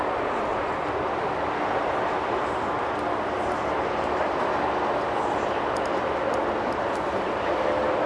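Steady background noise with an indistinct murmur of voices and no clear breaks or single impacts.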